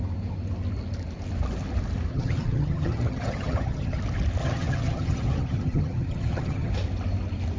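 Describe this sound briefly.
Steady low rumble of wind buffeting the microphone over rippling sea water, with a few faint clicks scattered through it.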